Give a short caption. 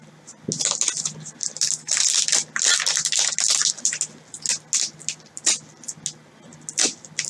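Thin clear plastic crinkling and rustling in short, irregular bursts as trading cards are handled and slipped into plastic sleeves and holders.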